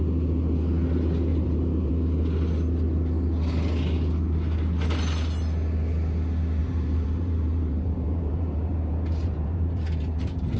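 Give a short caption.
A vehicle engine idling steadily with a low, even hum.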